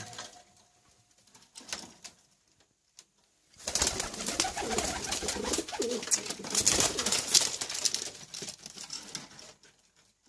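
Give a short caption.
Teddy pigeons cooing, in two bouts.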